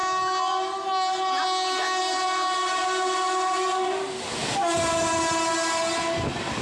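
Horn of a WAP7 electric locomotive running at about 90 km/h: one long steady blast, then after a short gap a second, slightly lower blast. As the locomotive passes, the rush and clatter of its coaches going by at speed follows.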